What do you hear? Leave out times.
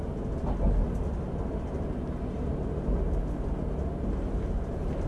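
Siemens Desiro Classic (class 642) diesel multiple unit running on the line, heard from the driver's cab: a steady low diesel engine hum with wheel and rail noise, and a few louder clacks from the wheels over the track.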